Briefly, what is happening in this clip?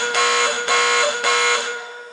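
Original fire alarm of a 1929 school sounding in a coded pattern.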